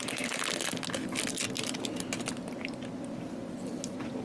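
Clear plastic wrapper crinkling as it is peeled back from a soft coconut candy bar, dense crackling that dies away about two and a half seconds in, followed by a quiet bite and chewing of the soft candy.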